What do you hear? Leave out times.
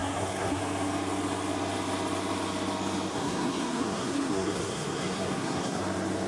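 Case IH Quadtrac tracked tractor's diesel engine running steadily under heavy draught load, pulling a cultivator with tines working 16 inches deep. A low, even hum with a constant rushing noise over it.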